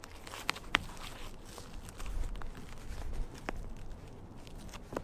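Heavy fabric light bar cover rustling and crinkling as it is pulled over a roof-mounted light bar and pressed into place, with several sharp clicks mixed in. The handling is loudest just after a brief drop-out at the start, then gradually quietens.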